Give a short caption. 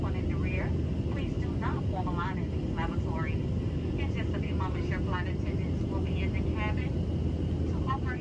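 Steady low drone of a jet airliner's engines and airflow, heard inside the passenger cabin, with indistinct voices talking over it throughout.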